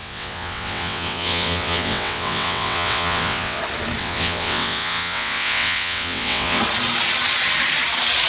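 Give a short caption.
N scale Arnold Southern 4-6-2 Pacific model steam locomotive running on its track.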